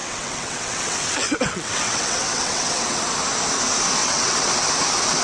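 Steady wind rushing over the microphone on a ship's open deck, growing slightly louder. About one and a half seconds in come three quick, sharp knocks close to the microphone.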